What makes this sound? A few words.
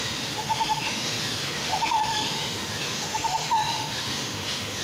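bird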